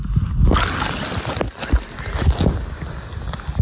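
Water sloshing and gurgling around a camera moving in shallow sea water, with a low rumble and many irregular knocks and bumps from handling the camera.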